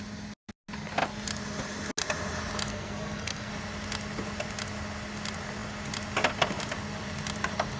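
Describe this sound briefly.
HP LaserJet Pro MFP M227fdw laser printer starting up after being switched on.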